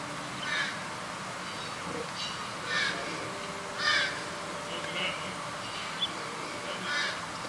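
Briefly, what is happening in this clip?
Short bird calls repeating at irregular intervals, roughly a dozen in all, over a faint steady background.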